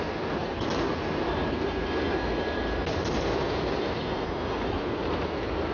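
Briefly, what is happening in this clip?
Fireworks exploding across the city.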